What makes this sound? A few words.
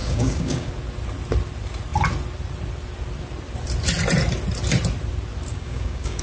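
pouring liquid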